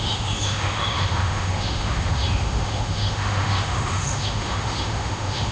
Soundscapes > Nature
24h ambiance pt-10 - 2025 04 16 18H00 - 20H37 Gergueil Greenhouse
MS, afternoon, weather, Mid-side, April, country-side, Cote-dor, windless, France, 2025, Rural, plastic, over-night, 21410, late, green-house, Night, raining, Zoom-H2N, Gergueil, rain-shower, H2N, rain, Bourgogne-Franche-Comte, field-recording